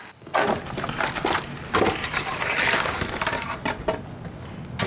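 Scattered knocks and dry crunching of firewood and wood scraps, with the sharpest knock about two seconds in, followed by about a second of crunching.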